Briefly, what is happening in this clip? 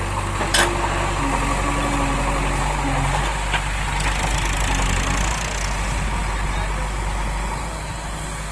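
JCB 3DX backhoe loader's diesel engine running steadily while the backhoe arm digs soil, its note shifting a little as the hydraulics take load.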